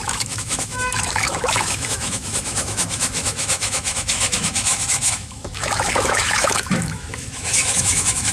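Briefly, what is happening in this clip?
Hands rubbing grey dirt through a round sieve held over a tub of water, the grains showering onto the water's surface with a dense, fine crackle and hiss that swells louder a few times.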